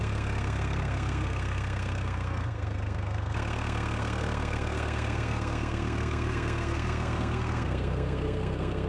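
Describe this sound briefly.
Old tractor's engine running steadily while it pushes a manure scraper along a concrete barn alley.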